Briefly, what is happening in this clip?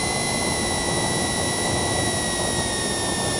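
Cessna 172's piston engine and propeller droning steadily inside the cockpit during the approach.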